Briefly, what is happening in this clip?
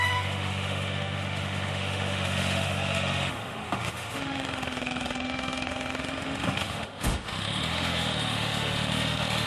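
Engine idling steadily.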